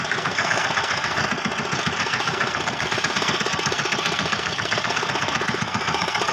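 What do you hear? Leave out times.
Fishing boat's engine running steadily, a fast, even chugging with no let-up.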